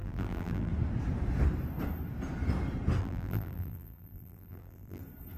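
Freight train's container flatcars rolling past, wheels clacking over the rail joints in a repeating rhythm over a steady low rumble. The sound eases off about three and a half seconds in, then picks up again.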